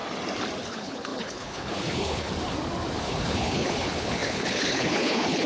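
Sea surf washing onto a beach, a steady rush of water that swells louder about four to five seconds in.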